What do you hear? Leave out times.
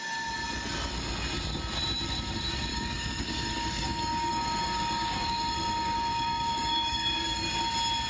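Freight train rolling past: double-stack intermodal cars with a steady, high-pitched wheel squeal of several held tones.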